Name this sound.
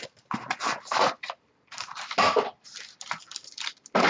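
plastic wrapper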